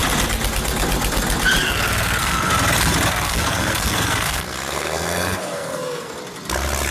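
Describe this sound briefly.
Diesel tractor engine sound, chugging fast and hard as if pulling under load.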